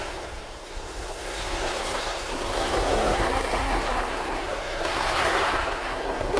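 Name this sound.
ocean waves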